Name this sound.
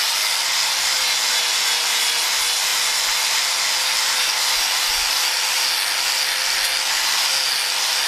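angle grinder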